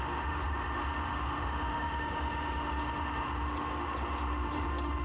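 Steady electrical mains hum from the signal bungalow's energized equipment, made up of many steady tones. A single sharp click comes right at the start.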